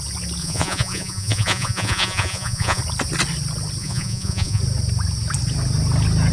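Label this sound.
fish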